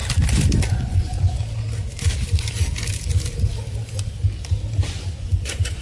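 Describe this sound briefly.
Aluminium foil crinkling and scraping in irregular crackles as cooked bell pepper halves on it are prodded with tongs and lifted with a knife, over a low steady rumble.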